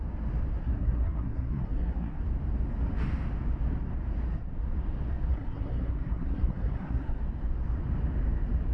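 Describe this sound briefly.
Union Pacific diesel locomotives running at low speed at the head of a train of empty grain cars: a loud, steady, heavy rumble.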